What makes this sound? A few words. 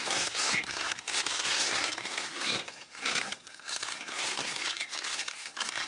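packing paper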